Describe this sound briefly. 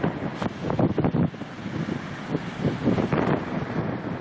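Wind buffeting the microphone in uneven gusts over the wash of breaking ocean surf.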